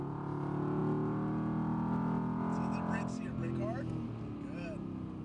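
Mercedes-AMG GT R's twin-turbo V8 heard from inside the cabin, running steadily under throttle, its note easing off a little about three seconds in.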